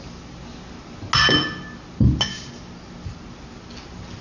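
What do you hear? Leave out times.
Glass altar cruets clinking, glass against glass.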